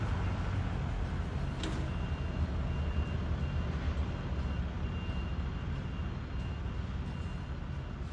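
Steady low rumble of vehicle engines in the street, with a sharp click about two seconds in and a faint high beep repeating in short pulses from then on.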